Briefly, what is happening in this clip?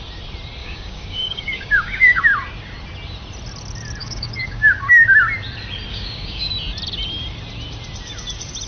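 Small birds chirping and calling.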